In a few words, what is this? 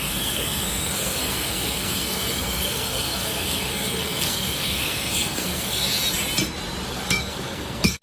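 power tool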